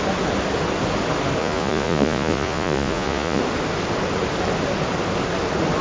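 Shallow mountain river rushing steadily over its rocky bed, with water spilling from an outlet in the stone channel wall.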